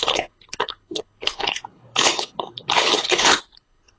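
A series of irregular crunching and rustling noises close to a microphone, in short uneven bursts, with the longest and loudest a little before the end.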